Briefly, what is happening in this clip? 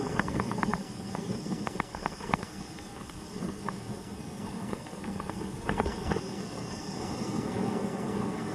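Insects chirring steadily, with a few light clicks.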